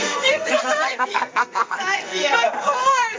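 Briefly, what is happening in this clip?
Several women talking over one another and laughing.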